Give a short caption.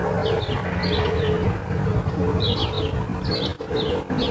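Birds chirping.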